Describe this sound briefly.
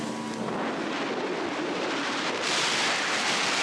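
Motorboat running at steady speed.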